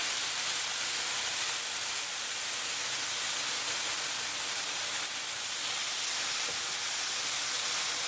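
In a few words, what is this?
frying chicken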